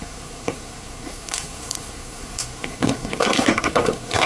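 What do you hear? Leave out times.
Plastic Copic Sketch markers clicking and knocking against each other and the cutting mat as they are picked up and set down in a row.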